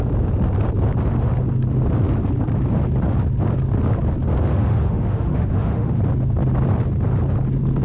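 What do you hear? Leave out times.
Harley-Davidson V-twin engine running at a steady cruising speed, heard from the bike itself under heavy wind buffeting on the microphone. The engine holds an even low note with no revving.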